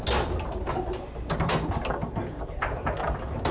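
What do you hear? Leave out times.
Foosball table in play: irregular sharp knocks and clacks of the ball striking the plastic men and walls and of the steel rods being slid and spun.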